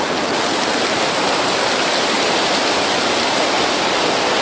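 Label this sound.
wind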